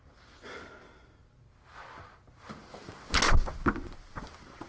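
A man getting up abruptly from an office chair at a table: a sudden loud clatter a little over three seconds in, followed by a few smaller bumps.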